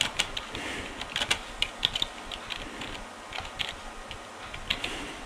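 Typing on a computer keyboard: an uneven run of key clicks as a short phrase is typed.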